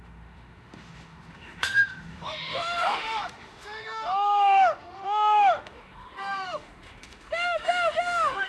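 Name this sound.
baseball bat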